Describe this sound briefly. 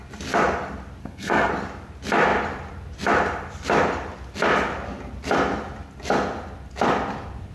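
Kitchen knife chopping green vegetables on a wooden cutting board.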